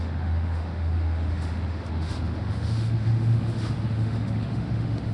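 A steady low engine drone that rises slightly in pitch about two seconds in.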